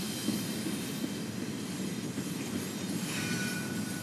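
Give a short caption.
BNSF double-stack intermodal freight train rolling past: a steady rumble of steel wheels on rail, with short high-pitched wheel squeals now and then.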